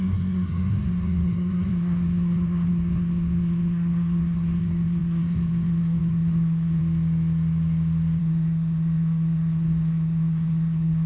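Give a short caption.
Microlight trike's engine and pusher propeller droning steadily in flight.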